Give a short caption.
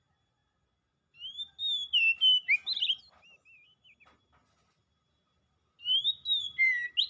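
Oriental magpie-robin singing.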